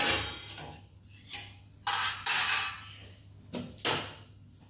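Thin stainless steel burner plates from a gas hob clanking against each other and the hob as they are handled: about six sharp metallic clanks, each ringing briefly.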